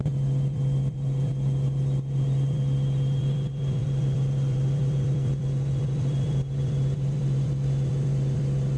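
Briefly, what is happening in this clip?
Helicopter cabin noise in flight.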